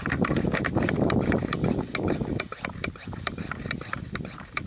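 Hand pump-up garden sprayer being pumped to build pressure: the plunger strokes make a quick, regular clicking. A low rushing noise runs under the first half and fades about two and a half seconds in.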